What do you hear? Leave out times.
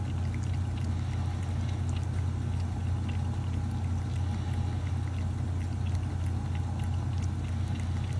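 A cat lapping water from a stainless steel bowl, small quick wet laps over a steady low hum.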